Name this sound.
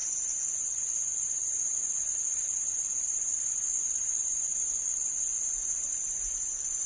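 insects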